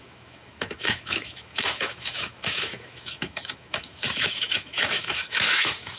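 Plastic Blu-ray and DVD cases being handled, giving a string of irregular clicks and rustles, with the loudest rustle near the end.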